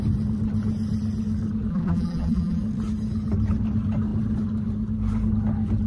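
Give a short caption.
A boat's motor running steadily, a constant hum over a low rumble.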